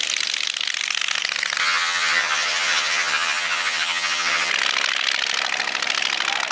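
Ryan PT-22 Recruit trainer's five-cylinder Kinner radial engine at full takeoff power, a loud rapid rattling beat as the plane rolls and lifts off. It fades slightly near the end as the plane climbs away.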